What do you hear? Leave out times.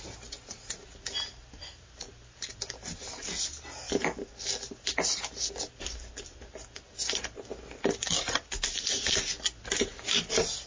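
A sheet of origami colour paper being folded and creased by hand: irregular crinkling and rustling with many small scattered clicks.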